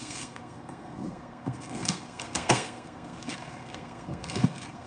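Packing tape and a paper label being peeled and torn off the top of a cardboard shipping box, in a string of short, sudden rips and rustles.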